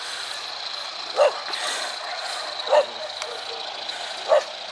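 A dog barking three times, about a second and a half apart, over a steady high hiss.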